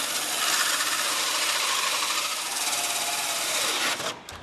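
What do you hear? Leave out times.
Hole saw on a drill cutting a vent hole through a plywood panel.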